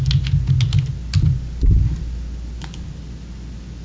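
Typing on a computer keyboard: a quick run of key clicks over the first two seconds, with a heavier low thump near the end of the run.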